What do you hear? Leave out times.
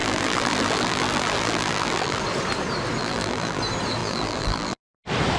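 Rocky stream rushing over and between boulders: a steady, loud rush of water.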